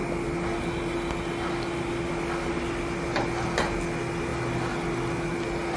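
A steady mechanical hum with one even tone, like a kitchen fan, while an omelette cooks on a tava over a low flame. A few light utensil clicks about three seconds in and near the end.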